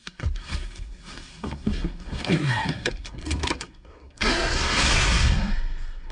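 Renault 5 Extra van's C1J engine being cranked on the starter motor on its first start with a new MaxxECU ignition setup: it starts suddenly about four and a half seconds in, cranks for about two seconds and stops just before the end. Before that, a series of clicks and knocks as the van's door and cab are worked.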